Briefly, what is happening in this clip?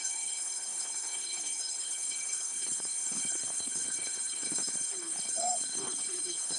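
Fire alarm sounding continuously during its weekly test.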